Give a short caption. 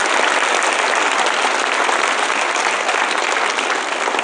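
Theatre audience applauding.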